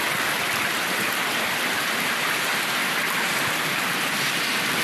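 Steady rain falling, a constant hiss with scattered faint drop ticks.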